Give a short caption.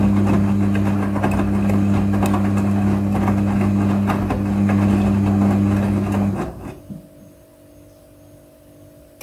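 Midea front-loading washing machine turning its drum for a wash tumble: a steady motor hum with clothes churning in the drum.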